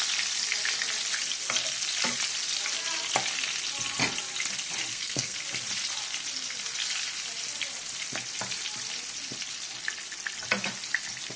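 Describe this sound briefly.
Aubergine slices shallow-frying in hot oil in a non-stick pan.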